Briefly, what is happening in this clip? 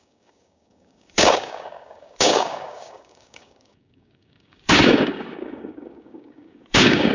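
Four shotgun shots.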